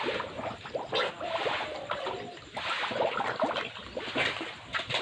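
Piglets wading in a shallow water trough, with irregular splashing and sloshing of water.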